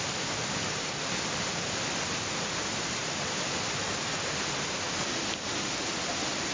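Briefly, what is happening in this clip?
A large curtain waterfall pouring steadily: an even, unbroken rush of falling water.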